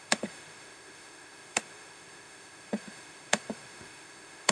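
Computer mouse button clicks: about nine short, sharp clicks, mostly in quick press-and-release pairs, spread a second or so apart as menus are opened and items chosen.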